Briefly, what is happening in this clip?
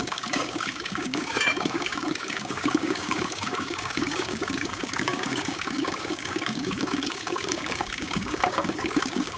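Water from an outdoor tap running steadily and splashing into a water-filled wok as aluminium bowls are rinsed in it, with a few sharp knocks of metal dishes.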